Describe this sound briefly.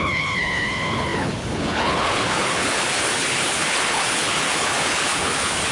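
Loud, steady wind noise blasting the microphone during a tandem skydive freefall.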